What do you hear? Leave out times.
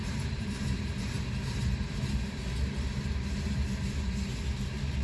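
Freight train cars rolling past on the main line, a steady low rumble heard from inside a car.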